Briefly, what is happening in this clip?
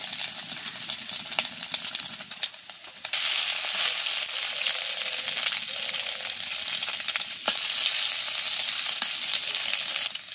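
Egg, potato strips and onion sizzling in hot oil in a metal karahi, stirred and scraped with a metal spatula that clicks against the pan.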